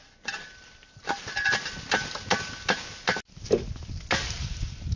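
Apricots dropping from the tree onto a plastic sheet spread beneath it: a string of irregular sharp taps and knocks.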